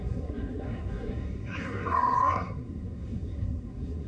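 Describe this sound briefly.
A domestic cat meowing over and over, about nine separate high-pitched, drawn-out meows, each rising and falling in pitch.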